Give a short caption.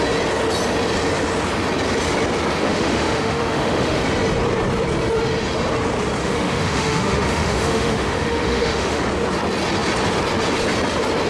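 Norfolk Southern freight train of covered hopper cars rolling past at a steady speed: continuous rumble and clickety-clack of wheels over the rail, with the grade crossing's mechanical bell ringing steadily over it.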